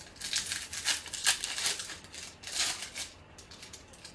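Foil wrapper of a 2020 Bowman Chrome baseball card pack torn open and crinkled by hand. Dense crackling for a couple of seconds from about half a second in, then quieter handling.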